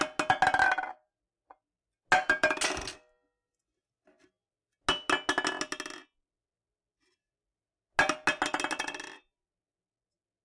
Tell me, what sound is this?
Sound effects > Objects / House appliances
tin can empty
Picking up and dropping an empty tin can on a countertop multiple times.